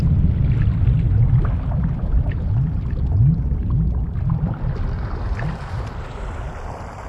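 Excerpt of an acousmatic sound-design composition: a deep, water-like rumble with gurgles, scattered drips and a few short low rising swoops, gradually fading out.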